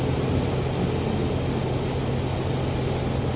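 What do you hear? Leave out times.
Steady low hum with a faint hiss: the background noise of an old lecture recording, heard in a pause between spoken phrases.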